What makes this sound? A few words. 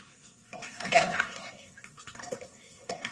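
ladle stirring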